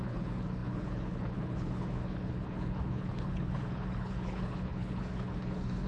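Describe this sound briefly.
Small fishing boat's motor running with a steady low hum as the boat passes.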